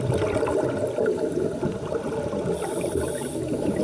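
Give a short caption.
Scuba divers breathing underwater through demand regulators: short high hisses on each inhalation and long stretches of bubbling as air is exhaled.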